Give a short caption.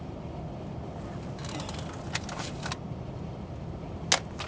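Steady low rumble of a car's engine and road noise heard from inside the moving car.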